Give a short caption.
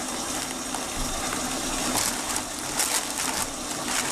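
Water running steadily from a kitchen tap into the sink, with a few short clicks and knocks of things being handled.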